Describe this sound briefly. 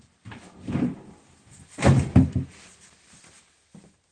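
Rustling.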